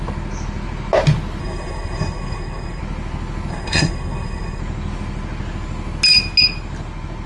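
Sharp clicks and a soft knock as the inverter's circuit board and connectors are handled, over a steady low mains hum. Near the end a switch click comes with two short high-pitched beeps from the Microtek inverter's buzzer.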